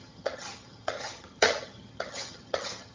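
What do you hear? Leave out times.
Kitchen knife slicing a red bell pepper into thin strips on a wooden cutting board.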